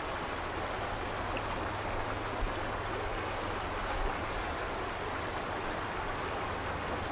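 Steady rushing noise of flowing river water around a drift boat, with a few faint high ticks.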